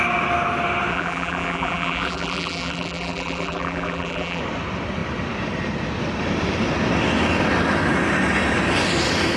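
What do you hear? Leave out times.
Union Pacific freight locomotives sounding their multi-chime air horn for a grade crossing.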